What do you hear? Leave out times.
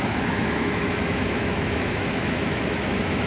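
Amtrak passenger train cars rolling past a station platform, a steady rush of wheel-on-rail and car noise.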